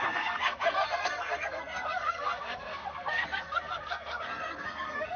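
A group of people laughing and shrieking together, many voices overlapping in a continuous, high-pitched clamour.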